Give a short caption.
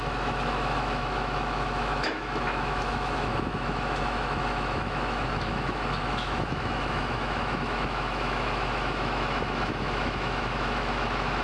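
Mobile crane's engine running steadily: a constant drone with a steady whine above it.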